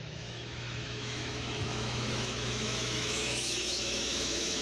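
Tractor engine running steadily with a low drone; a rushing hiss grows louder about two seconds in.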